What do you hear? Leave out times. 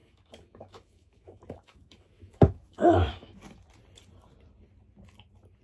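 Close-miked eating sounds: chewing, biting and crunching on burger and chicken wings, with scattered small clicks.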